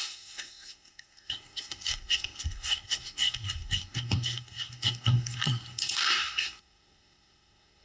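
A brief hiss of penetrating-oil spray, then a screwdriver scraping and clicking against a rusty screw in cast iron as the seized screw is worked loose, with a louder scrape about five and a half seconds in.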